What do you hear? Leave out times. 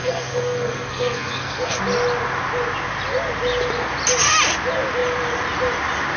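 A bird calling in the background.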